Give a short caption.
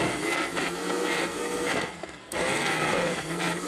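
Vitamix high-power blender motor running in two pulses.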